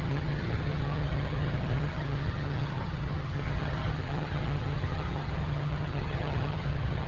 Sec., Jiangning Rd., 板橋區, New Taipei City - Walking in the traditional market
Walking through the traditional market, Cries of street vendors, A large of motorcycles and people are moving in the same street